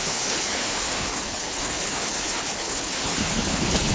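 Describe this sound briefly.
Heavy rain pouring down steadily, with gusts of wind buffeting the microphone now and then.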